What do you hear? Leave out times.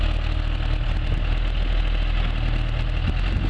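John Deere 310D backhoe's turbocharged four-cylinder diesel engine (John Deere 4039DT) running steadily at low speed.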